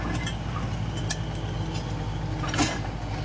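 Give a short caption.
Daewoo Solar 280LC-III crawler excavator's diesel engine running steadily as the machine travels on its steel tracks toward and onto a trailer's loading ramps, with repeated metallic clanks and squeals from the tracks and undercarriage.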